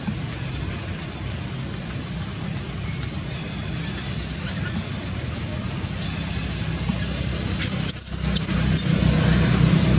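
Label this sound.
ambient noise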